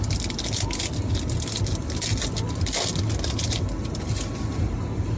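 Wrapper of a 2012 Score football card pack being torn open and crinkled: a run of crackles and rustles, loudest about three seconds in, over a steady low hum.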